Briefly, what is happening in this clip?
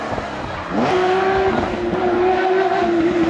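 Historic racing cars passing one after another on a hill-climb, among them a Porsche 911 and a Fiat 500 racer, their engines revving hard and rising and falling in pitch through gear changes.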